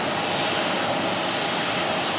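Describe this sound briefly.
Boeing 737-700's CFM56-7B turbofan jet engines running at low taxi power: a steady rumble with a high whine over it.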